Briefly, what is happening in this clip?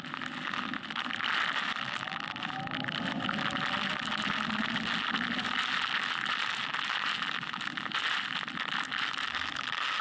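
Motorcycle at highway speed in a heavy rainstorm: steady rush of wind and rain on the camera, with the engine running underneath.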